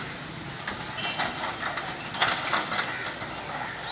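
Distant hydraulic excavator demolishing a building: a steady low engine hum with scattered clanks and knocks of the demolition, the loudest about two and a half seconds in.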